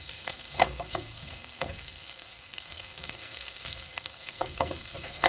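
Flat egg noodles and scrambled egg sizzling in a nonstick frying pan while a spatula stirs them, with a few sharp knocks and scrapes of the spatula on the pan, the loudest about half a second in and near the end.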